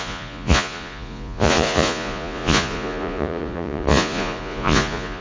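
A 500g consumer firework cake, Sky Bacon's Viva Mexico, firing its shots one after another: about nine sharp bangs at uneven intervals of roughly half a second to a second and a half, the first right at the start.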